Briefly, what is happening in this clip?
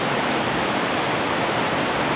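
Steady rain falling on a street and wet surfaces, an even hiss that grows gradually louder.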